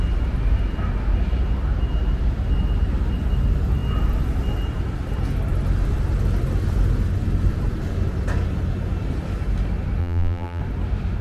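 Steady low rumble of city street traffic, with a single sharp click about eight and a half seconds in.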